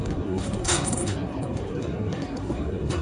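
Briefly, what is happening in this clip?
Scattered small clicks and taps of pet birds moving on wire cages.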